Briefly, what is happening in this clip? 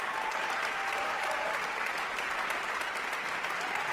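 A concert-hall audience applauding steadily after a performance.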